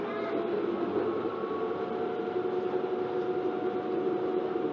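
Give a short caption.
MTR Ma On Shan Line IKK electric train heard from on board while running between stations. Several steady whining motor tones sit over the rumble of wheels on rail.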